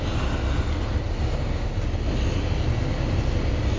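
Steady low rumble of an AC sleeper bus on the move, heard from inside its curtained cabin, under an even rush of air from the overhead AC vent.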